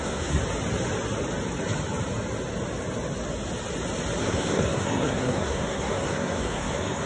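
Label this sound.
ocean waves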